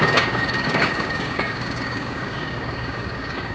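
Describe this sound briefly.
Class 14 diesel-hydraulic shunter D9516's Paxman six-cylinder engine running as it hauls a coach past, with a steady high wheel squeal.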